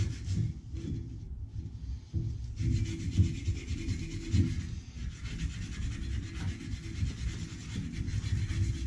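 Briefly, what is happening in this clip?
A strip of abrasive cloth rubbed quickly back and forth around a 1/2-inch copper water pipe, a rapid scratching that pauses briefly a few times.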